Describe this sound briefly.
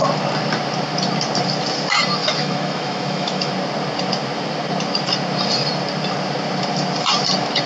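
Scattered, irregular clicks of a computer mouse and keyboard.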